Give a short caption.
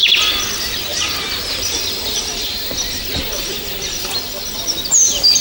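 Songbirds singing in trees.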